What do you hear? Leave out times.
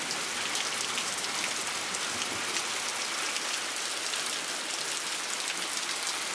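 Heavy rain in a thunderstorm: a loud, steady hiss of downpour.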